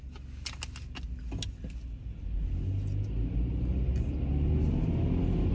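A few sharp clicks as a plastic water bottle is handled, then the low rumble of the car interior swelling steadily louder.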